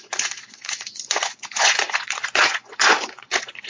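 Hockey card pack wrapper crinkling and rustling in an irregular string of bursts as it is torn open and handled.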